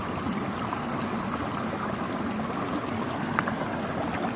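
A steady, even rushing noise, like running water, with one short click about three and a half seconds in.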